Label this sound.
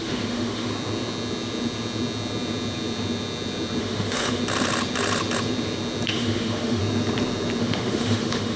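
camera shutter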